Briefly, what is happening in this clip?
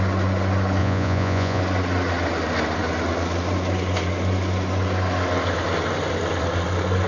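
Valmet tractor's diesel engine running steadily while driving a PTO forage chopper that is grinding dry corn stalks.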